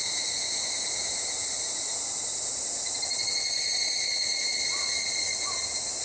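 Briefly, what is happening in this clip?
Higurashi (evening cicadas, Tanna japonensis) calling over a steady high-pitched insect chorus.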